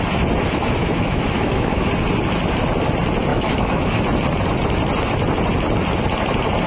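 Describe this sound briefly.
Piston air compressor running, a loud, steady mechanical clatter.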